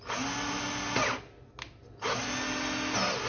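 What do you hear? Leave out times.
Makita HP347DW cordless drill motor running in short bursts, each starting with a brief rising whine.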